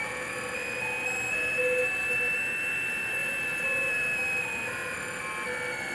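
Stepper motors of a rolling pen plotter whining as the machine drags a pen through baking soda. Several thin tones slowly rise in pitch and then fall again as the plotter traces a curve.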